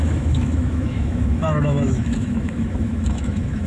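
Steady low rumble of a car's engine and tyres heard inside the cabin while driving, with a short burst of a voice about one and a half seconds in.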